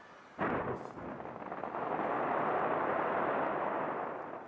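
Fireworks going off: a sudden loud boom about half a second in, then a dense, sustained run of bursts that fades near the end.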